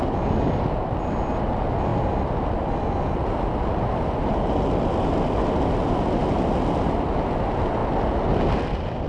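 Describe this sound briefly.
Airflow of paragliding flight buffeting the microphone: a loud, steady rushing wind noise, deepest in the low end, that eases briefly a few times.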